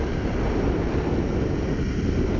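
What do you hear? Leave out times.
Loud, steady wind noise buffeting the action camera's microphone as the rider rushes down a long zip line at 40 to 50 mph.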